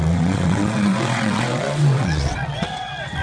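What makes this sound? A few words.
buggy engine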